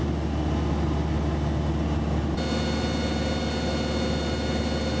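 Light aircraft's engine and propeller droning steadily in cruise, heard inside the cabin. About halfway through, a steady hiss with faint high whining tones joins the drone.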